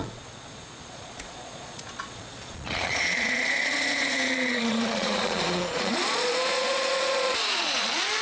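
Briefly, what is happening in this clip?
About six hammer taps driving a wooden peg into a desk-frame joint.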